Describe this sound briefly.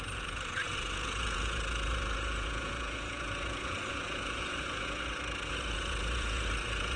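Racing kart engine heard from the driver's seat at race pace.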